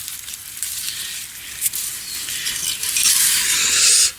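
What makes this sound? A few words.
rustling grass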